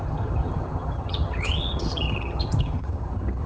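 A bird calling a few short chirps about a second in, one arched and one flat whistled note, over a loud, steady low rumble.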